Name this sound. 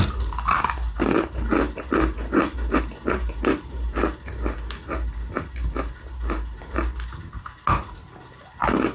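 chewing clay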